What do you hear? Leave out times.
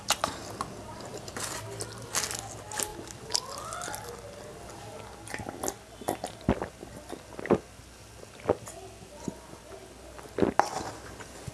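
Close-miked chewing of French fries: wet mouth sounds with scattered sharp clicks and light crunches.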